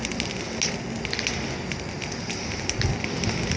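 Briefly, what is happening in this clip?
Burning rubbish crackling.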